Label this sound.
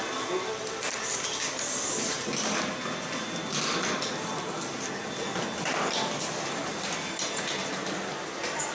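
knocks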